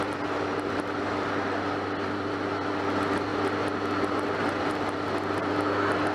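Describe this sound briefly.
BMW motorcycle engine running under way with wind and road noise. Its note holds steady.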